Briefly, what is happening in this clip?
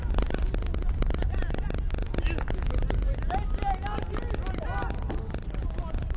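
Field hockey match ambience: players' scattered shouts across the pitch over a steady low rumble.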